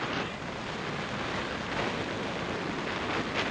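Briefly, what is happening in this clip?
Rushing airflow over a hang glider's wing-mounted camera in flight: loud, steady wind noise that swells and eases.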